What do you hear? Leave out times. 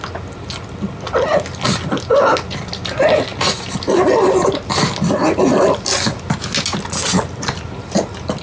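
An elderly pug eating from a ceramic bowl and licking it clean: irregular clusters of wet licks and short snuffling breaths with small clicks of tongue and teeth on the bowl.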